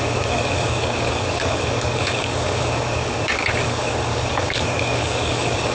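Flush side cutters snipping white plastic plugs off their sprue: a handful of short, sharp plastic clicks at uneven intervals, the loudest about three-quarters of the way through.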